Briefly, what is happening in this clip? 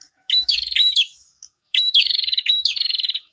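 Prenjak songbird calling.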